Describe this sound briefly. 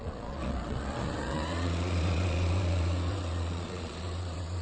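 Automated side-loader garbage truck's diesel engine pulling away and passing close by.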